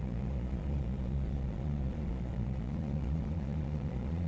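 Steady low rumble of a Scania R440 truck's diesel engine and tyres on the highway, heard from inside the cab while cruising.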